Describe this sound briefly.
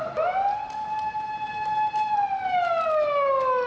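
Japanese police car siren wailing.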